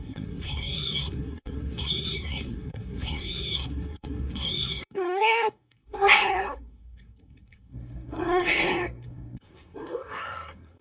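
A kitten meowing five times, about once a second, over a steady low hum. Then an adult cat meowing about five times, the calls longer and rising and falling in pitch.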